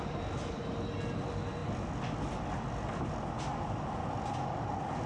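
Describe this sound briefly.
Tram running at speed, heard from inside the passenger saloon: a steady rumble of wheels on rail with a faint high whine rising slightly, and a few sharp clicks.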